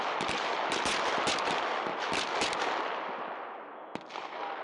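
M17 9 mm pistols firing a fast string of shots, several overlapping, with echo rolling across the range. The firing thins out after about three seconds, with one more lone shot about four seconds in.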